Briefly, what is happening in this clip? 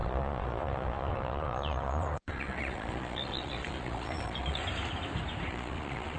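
Outdoor farm ambience: a steady rushing noise with a low rumble, and faint, scattered bird chirps on top.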